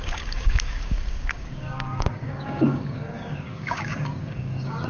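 Pool water lapping and splashing against a camera held at the surface, with sharp little clicks and splashes. About two seconds in it gives way to a quieter, steady low hum with a few faint brief sounds.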